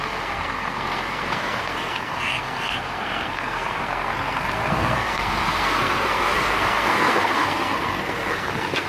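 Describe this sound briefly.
Water splashing and churning around the wheels of a Land Rover Freelander 2 wading through a shallow lake, with its engine running low underneath.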